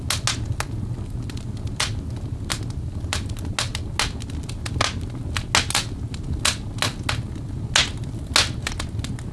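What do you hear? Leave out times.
Wood fire burning in a fireplace: irregular sharp crackles and pops from the burning logs over a low steady rumble of the flames.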